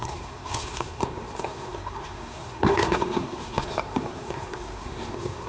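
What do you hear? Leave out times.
Slips of paper and a small box being handled close to a lectern microphone: scattered rustling and light clicks.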